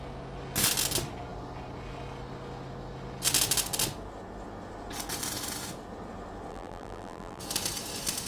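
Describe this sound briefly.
Welding machine humming steadily, broken by a series of short crackling bursts as small welds are laid.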